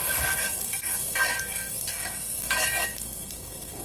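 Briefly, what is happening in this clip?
Chopped onion and garlic sizzling in hot bacon grease in a cast iron pan, with a few scrapes of a metal spoon stirring across the pan bottom.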